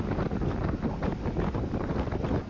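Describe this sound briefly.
Steady, heavy wind buffeting on a GoPro's microphone while riding a Honda Forza 300 scooter at road speed, with vehicle noise underneath.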